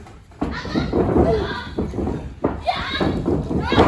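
Women wrestlers crying out and shouting in long, wavering yells during a grappling exchange, with a few sharp knocks of bodies on the ring.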